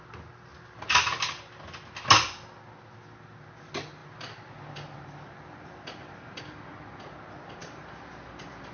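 Two loud clatters of parts being handled, then a slow series of light clicks, about two a second, from a ratchet tightening the steering-wheel centre bolt of a BMW E46.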